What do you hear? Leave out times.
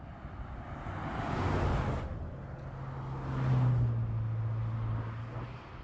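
Highway traffic: cars and trucks pass at speed one after another, each one swelling up and fading away over a steady road noise.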